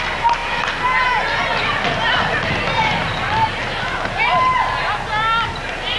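Basketball shoes squeaking in short chirps on a hardwood gym floor as players run the court, over the voices of the crowd in the stands. Two sharp knocks come in the first second.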